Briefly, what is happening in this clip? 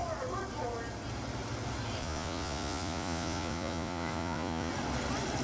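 Diesel engines of several large combine harvesters running steadily together.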